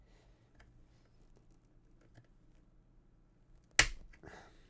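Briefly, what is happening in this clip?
Snap-fit plastic housing of a Garmin GTM60 traffic cable's power plug being pried open with a flat screwdriver: faint clicks and scrapes.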